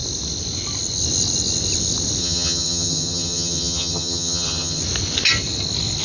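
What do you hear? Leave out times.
Steady, high-pitched chorus of insects in the evening woods.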